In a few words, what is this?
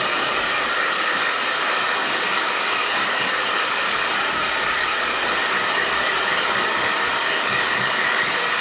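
hair dryer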